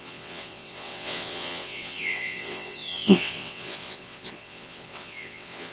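A few short, high animal calls that drop in pitch and then hold, the clearest two about two and three seconds in. Behind them is quiet outdoor background with a faint steady high tone and a few soft clicks and rustles.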